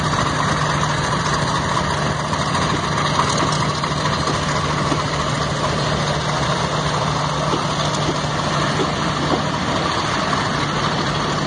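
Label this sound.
diesel train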